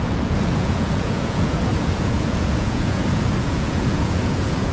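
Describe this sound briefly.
Waterfall rushing close by: a loud, steady roar of falling water.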